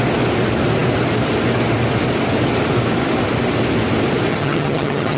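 Fast, muddy river water rushing and churning past rocks, a steady loud rush. The river is swollen and rising with floodwater.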